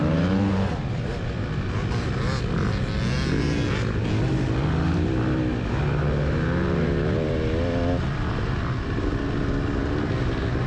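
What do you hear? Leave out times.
Off-road motorcycle engines running and revving up and down throughout, several at once at different pitches.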